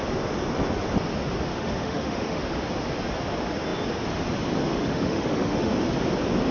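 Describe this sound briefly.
Steady, even rushing noise of wind across the microphone and the white-water river in the gorge below.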